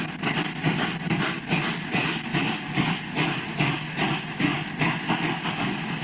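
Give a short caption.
Steam locomotive working up a grade.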